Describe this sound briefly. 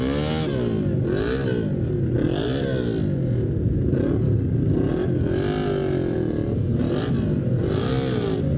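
Motorcycle engines riding slowly in a group, their revs rising and falling over and over as the throttle is opened and closed, with frequent short rushing sounds over the top.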